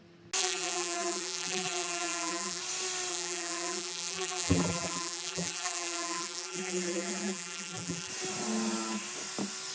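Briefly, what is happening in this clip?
Angle grinder with a sanding pad sanding a curved pine block: a steady motor whine over the hiss of abrasive on wood, its pitch wavering slightly as the pad is pressed and moved.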